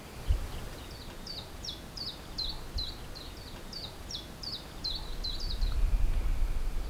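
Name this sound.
stake pounding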